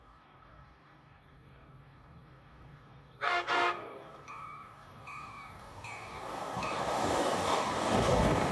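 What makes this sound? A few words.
train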